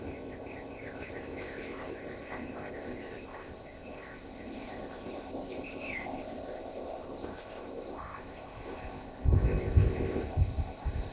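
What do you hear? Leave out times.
Steady high-pitched insect chorus, crickets or the like, with a few short bird chirps now and then.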